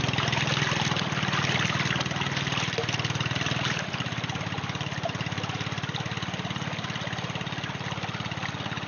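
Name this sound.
boat engine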